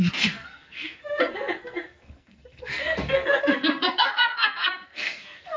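A person laughing hard. Rapid bursts of laughter start about two and a half seconds in, and the laughter ends on a long falling note.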